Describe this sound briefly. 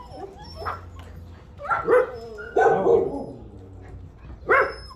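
Puppies yelping, whining and barking in a string of short calls, excited and impatient as food is set out for them.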